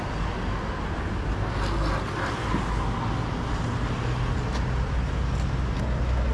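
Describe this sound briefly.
Engine idling steadily, a low even hum, with traffic noise behind it and a few faint clicks.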